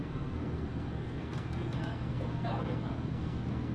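A steady low mechanical hum runs throughout, with a few short bits of voice in the middle.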